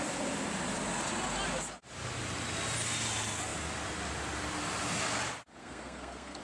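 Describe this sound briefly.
Mercedes-Benz SLS AMG Roadster's V8 running as it drives along a busy street, amid traffic noise.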